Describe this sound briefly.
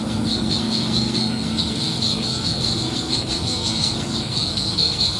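Steady high-pitched insect trill.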